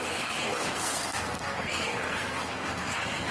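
A dog panting in a run of short breaths, roughly two a second, winded from bite work on a tug.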